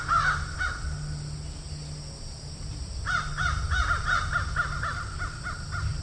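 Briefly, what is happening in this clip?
Crows cawing.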